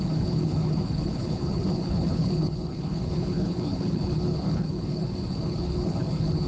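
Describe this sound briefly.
Airbus A320-214's CFM56 turbofan engines at taxi idle, heard inside the cabin over the wing: a steady low hum with a steady high-pitched whine above it.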